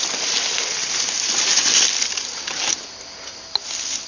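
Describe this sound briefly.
Footsteps crunching and rustling through dry fallen leaves, with many small crackles.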